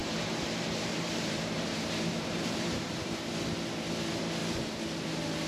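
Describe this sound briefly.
Sea-Doo Switch pontoon's jet-drive engine running steadily at speed, a constant engine hum under the rush of wind and water.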